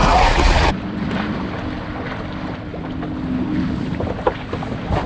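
Wind buffeting the microphone aboard a sailboat under sail, loud for about the first second and then cutting off abruptly to a quieter steady rush of wind and water. Under the rush is a faint steady low hum and a few light clicks.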